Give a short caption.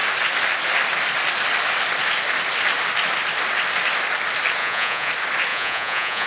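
Large seated audience applauding steadily.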